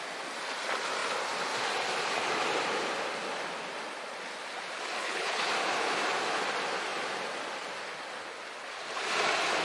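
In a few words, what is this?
sea waves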